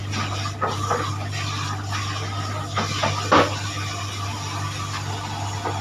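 Kitchen utensils and dishes being handled, with scattered light clicks and knocks and one sharper knock about three and a half seconds in, over a faint steady low hum.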